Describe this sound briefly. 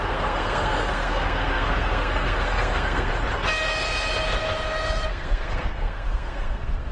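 M62 diesel locomotive running past close by, its two-stroke V12 diesel rumbling steadily and its wheels clicking over the rail joints.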